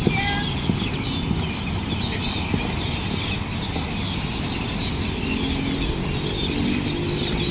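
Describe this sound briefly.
Outdoor ambience: a steady low rumble with many small birds chirping throughout, and a few faint knocks.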